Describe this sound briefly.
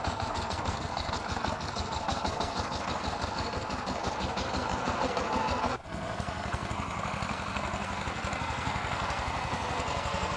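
Power tiller's diesel engine running steadily with an even, rapid firing pulse while it works the soil.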